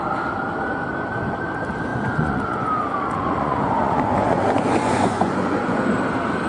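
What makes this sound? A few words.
siren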